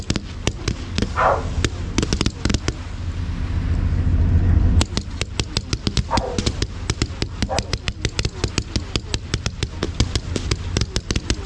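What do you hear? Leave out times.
Fireworks crackling: long runs of rapid sharp pops in quick succession.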